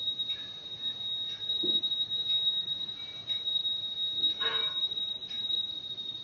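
A steady high-pitched whine throughout, with faint squeaks and scratches of a marker drawing on a whiteboard, the clearest about four and a half seconds in.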